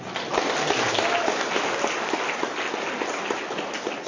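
Audience applauding, swelling about half a second in and thinning out near the end.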